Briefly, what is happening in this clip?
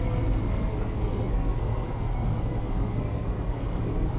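Steady engine and road noise of a vehicle cruising on a highway, heard from inside the cab, with a strong low hum.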